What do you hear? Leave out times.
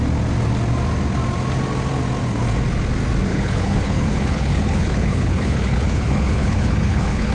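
Vehicle ferry's engine running steadily: a loud, even low hum with no change in speed.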